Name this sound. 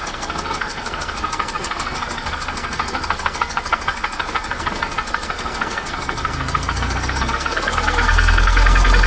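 car engine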